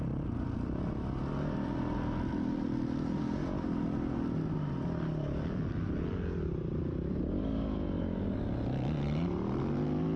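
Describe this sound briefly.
Yamaha dirt bike engine revving up and down as it is ridden round a motocross track, its pitch climbing and dropping repeatedly with the throttle, heard close from the rider's own camera.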